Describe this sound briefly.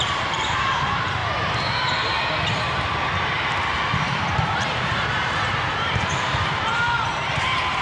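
Indoor volleyball rally echoing in a large hall: the ball being played, shoes squeaking on the court, over a steady din of many voices.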